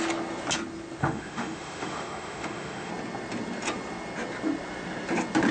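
Clicks and knocks from a desktop paper folding machine being handled as paper is taken out of its tray and the paper stops are slid along the fold plates, over a faint steady hum.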